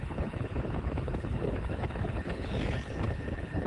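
Wind buffeting the microphone on a moving motorcycle, over the motorcycle's engine running steadily.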